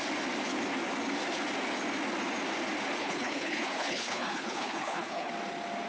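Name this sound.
train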